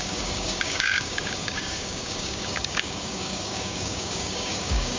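Steady rushing hiss, with a few light clicks about one second and three seconds in from handling a small die-cast toy SUV and opening its door.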